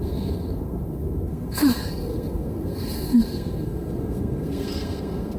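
A woman's soft breathing close to the microphone: several airy breaths over a steady low rumble. Two brief low blips, about two seconds in and again a second and a half later, are the loudest sounds.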